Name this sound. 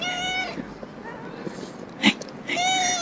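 cat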